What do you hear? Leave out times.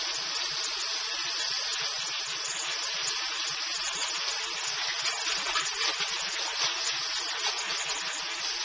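Bathroom sink tap running steadily while hands are washed under the stream.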